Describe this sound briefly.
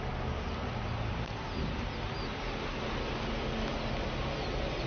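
Kittens meowing a few times, short high calls that bend in pitch, over a steady low hum. After a sudden cut, a quieter hiss with many faint high chirps.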